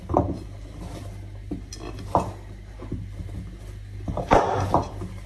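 Hands kneading poori dough in a glass bowl: scattered soft knocks and taps of hands and dough against the glass, with a sharper knock of the bowl just under four and a half seconds in, over a faint low hum.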